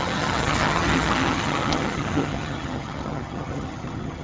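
Wind rumbling on the microphone, with a broad rushing noise that swells about a second in and then slowly fades.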